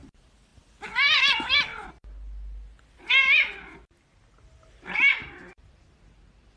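Domestic cat meowing three times, each call about half a second to a second long and wavering up and down in pitch. A short thump just before the first meow.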